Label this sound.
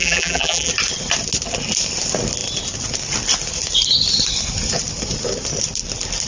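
campfire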